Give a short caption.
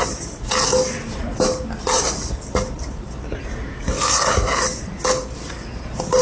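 A metal spoon stirring flour and sugar in a stainless steel mixing bowl.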